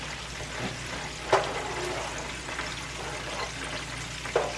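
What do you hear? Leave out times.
Chicken wings frying in a pan of oil, a steady sizzle, with a spoon stirring a pan of thick cream sauce and now and then clicking against the pan.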